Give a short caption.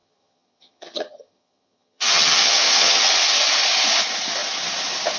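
Ground onion-and-spice masala paste poured from a steel grinder jar into hot oil in a kadai, sizzling and hissing loudly as it hits the oil.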